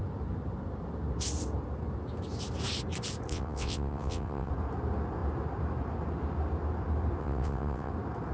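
Distant city traffic noise heard as a steady low rumble, with a cluster of short crackles between about one and a half and four seconds in.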